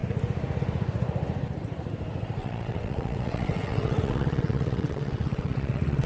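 Small engine running steadily, a fast low throb.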